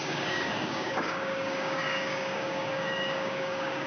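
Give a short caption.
Forge-shop noise from hydraulic forging machinery working hot steel: a steady hiss with a constant hum and scattered knocks.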